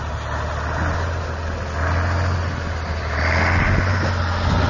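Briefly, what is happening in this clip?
Engine of a competition trial truck labouring steadily as it climbs rough terrain.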